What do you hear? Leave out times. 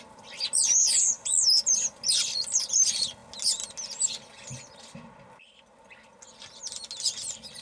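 European starlings chattering in repeated bursts of high calls.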